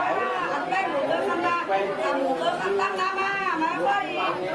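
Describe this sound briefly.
Several women's voices at once, a continuous stream of overlapping talk and voice with no pause.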